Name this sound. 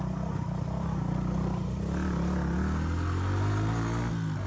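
motorcycle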